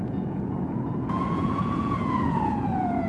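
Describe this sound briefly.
Ambient sound-collage passage of a mashup album track.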